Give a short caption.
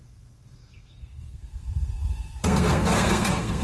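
Tongs tossing raw chicken strips with sliced peppers and onions in a ceramic baking dish: sharp clicks and taps of the tongs against the dish, growing sparser and fainter.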